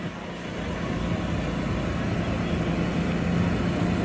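A steady engine hum that grows louder about a second in, over a faint background of crowd chatter.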